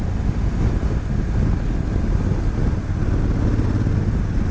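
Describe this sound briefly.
Honda Africa Twin DCT's parallel-twin engine running steadily at a cruise, with wind rushing on the microphone.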